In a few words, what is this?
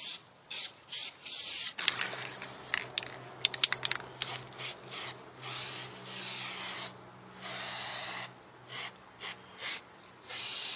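spray can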